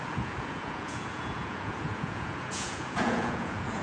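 Steady background noise with a low rumble and a hiss. A brief high hiss comes nearly three seconds in, then a louder, fuller sound begins shortly after.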